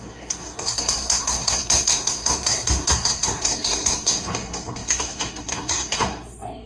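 Rapid, regular scraping and clicking of a utensil stirring in a stainless steel mixing bowl, several strokes a second, stopping shortly before the end.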